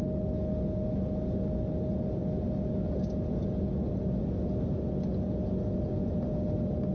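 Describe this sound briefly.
Steady cabin noise inside an Embraer E175 in flight: airflow and the drone of its GE CF34 turbofans.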